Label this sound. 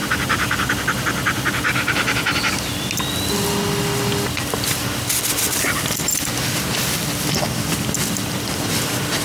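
dog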